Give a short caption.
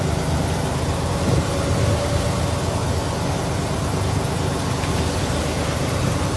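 Fishing trawler's engine running steadily, a low even drone with no change in speed.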